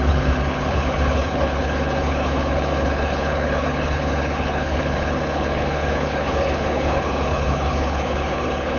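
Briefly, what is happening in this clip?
Bobcat 863 Turbo skid steer's diesel engine running steadily.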